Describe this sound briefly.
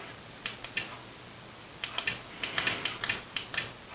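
Small push buttons on a FuriBee 4K action camera clicking as they are pressed to step through its menus, in single clicks and quick runs of several, at irregular intervals.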